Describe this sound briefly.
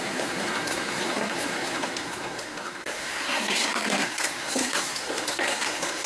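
A kitten scrabbling and batting on a plush cat-tree perch: soft scratches and rustles.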